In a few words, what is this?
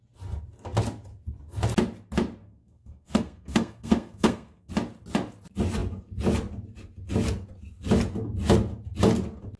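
knife chopping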